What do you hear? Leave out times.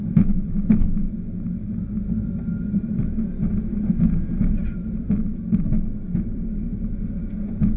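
Railroad motorcar (speeder) running along the track: a steady small-engine drone with the clatter of steel wheels on rail, clicks and knocks at the rail joints.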